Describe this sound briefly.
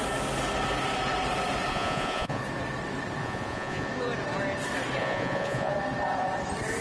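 Washington Metro subway train running into an underground station: a loud, steady rumble of wheels and running gear with high whining tones over it. The sound changes abruptly a few times.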